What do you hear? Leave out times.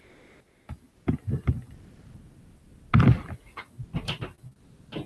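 Irregular short knocks and thumps, about ten of them, with silence in between.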